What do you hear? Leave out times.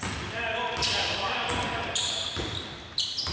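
Basketball game sounds echoing in a large indoor hall: a ball bouncing on the wooden court, short high shoe squeaks and players' voices.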